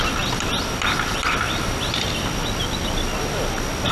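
Four sharp slaps of a volleyball about 0.4 s apart in the first second and a half, the last the loudest. Birds chirp in the background.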